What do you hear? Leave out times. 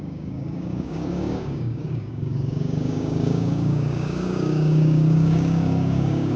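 A motor vehicle's engine passing by.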